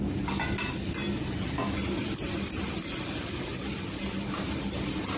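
Hot oil with garlic and chilli sizzling in a pan as sliced tomatoes are pushed in and stirred with chopsticks, with irregular clicks and scrapes of the chopsticks against the metal plate and pan.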